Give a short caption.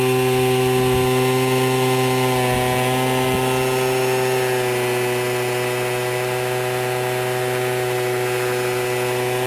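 Electric motor and propeller of a foam VTOL model plane hovering nose-up in a prop hang: a steady whine with several tones together.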